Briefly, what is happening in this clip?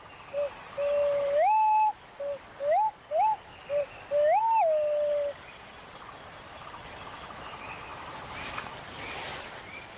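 Punai walik jawa, a Javanese wild pigeon, calling: long whistled hoots, some gliding upward, with runs of short rising notes.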